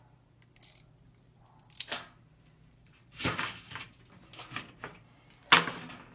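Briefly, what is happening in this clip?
Small metal clicks and clinks of a Honda lawnmower carburetor being taken apart by hand, its bottom float-bowl bolt being removed.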